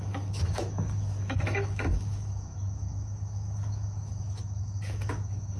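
A few light knocks and one sharper clunk about one and a half seconds in, from the tipped-over push mower and its plastic drain pan being handled on a concrete floor. A steady low hum and a steady high whine run underneath.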